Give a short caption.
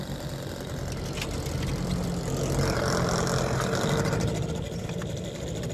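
Boat motor running steadily at low speed.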